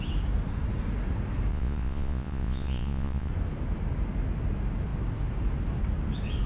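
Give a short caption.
Steady low outdoor rumble, with a small bird chirping briefly a few times over it.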